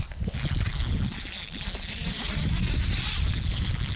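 Wind buffeting an action camera's microphone: an uneven, gusting rumble with a steady rushing hiss over it, mixed with the rustle of jacket fabric moving close to the camera.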